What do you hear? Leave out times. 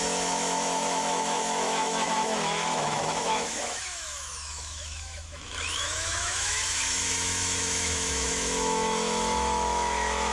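Electric drill boring holes through a plastic pipe in two long runs.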